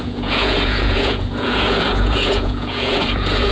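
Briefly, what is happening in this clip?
Soft scraping and rustling of a Tru Design composite skin fitting being turned by hand on its sealant-coated threads.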